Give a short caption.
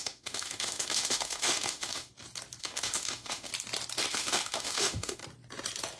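Foil wrapper of a Panini Contenders football card pack being torn open and crinkled by hand.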